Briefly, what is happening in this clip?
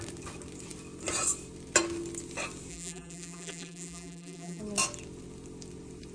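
Metal spoon stirring dried gundruk (fermented leafy greens) in a stainless steel saucepan, clinking sharply against the pan several times over a steady sizzle of frying in a little oil.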